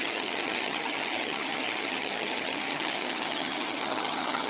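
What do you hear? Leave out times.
Shallow stream running over stones and a low sandbag barrier: a steady rush of water.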